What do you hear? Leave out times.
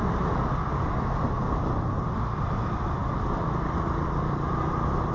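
Motorcycle running through city traffic: a steady engine and road noise.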